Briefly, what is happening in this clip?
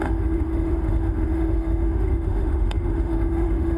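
Wind buffeting a GoPro's microphone while riding a bicycle, a dense low rumble with no letup. Under it runs a steady, slightly wavering droning hum, with a few faint ticks.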